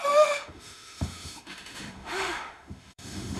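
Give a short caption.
A man panting, sniffing and gasping in short bursts, the reaction to the burn of extremely hot peanuts he has just eaten.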